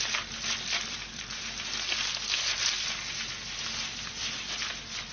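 Thin plastic bags crinkling and being crumpled in the hands as kitchen food scraps are squeezed into a small bag, a dense irregular crackle throughout.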